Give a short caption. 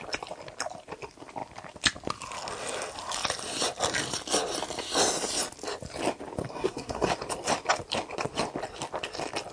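Close-miked crunching and chewing of a crispy fried chicken drumstick.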